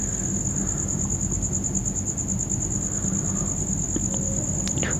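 A steady, high-pitched insect trill runs unbroken over a low steady hum, with a faint click near the end.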